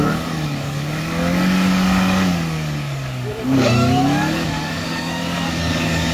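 Maruti Suzuki Swift hatchback's engine revving as the car churns through deep mud in a ploughed field. The revs climb just after the start, ease off, then rise sharply again about three and a half seconds in before holding steady.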